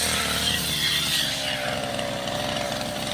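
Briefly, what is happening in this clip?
Backpack brush cutter's small petrol engine running under load with a round metal blade, its pitch wavering as it swings through tall grass.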